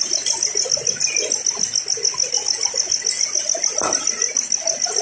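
An insect chirping in a fast, steady pulse, over the faint rush of a rain-swollen river. One sharp click about three and a half seconds in.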